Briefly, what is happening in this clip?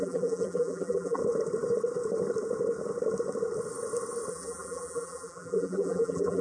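Underwater recording of a scuba diver breathing through a regulator: a continuous bubbling and rushing.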